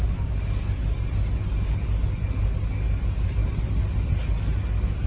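A boat engine running with a steady low rumble, mixed with wash and wind noise on the river.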